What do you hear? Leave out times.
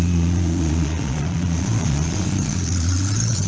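Engines of several classic sports cars running and being revved as the cars drive off one after another, each blip of the throttle rising and falling in pitch.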